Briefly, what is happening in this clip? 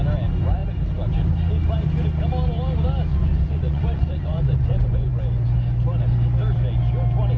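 The V8 of a 1978 Mercury Cougar heard from inside the cabin, pulling the car hard through its automatic gear changes toward 60 mph.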